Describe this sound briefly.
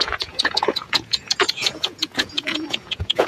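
A walking donkey's hooves clip-clopping on dry stubble ground: a quick, uneven run of sharp clicks.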